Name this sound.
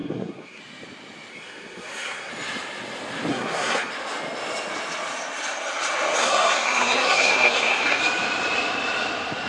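jet aircraft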